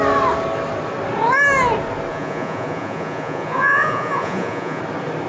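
Cat meowing: three short meows that rise and fall in pitch, about two seconds apart, the second the loudest.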